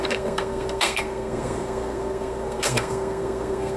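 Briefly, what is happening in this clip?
Clicks of a Tektronix 485 oscilloscope's front-panel rotary switches and pushbuttons being worked by hand: scattered single clicks.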